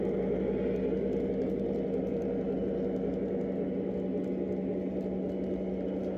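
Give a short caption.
Lionel Legacy NW2 O-gauge model locomotive and its freight cars rolling past on three-rail track: a steady hum with wheel and rail noise.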